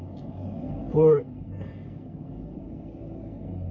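Steady low rumble inside a car cabin, the sound of a car engine idling, with a short vocal 'uh' from a man about a second in and a couple of faint clicks.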